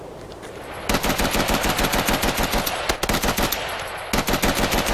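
Rapid machine-gun fire breaks in about a second in, roughly ten shots a second, in long bursts with short pauses between them.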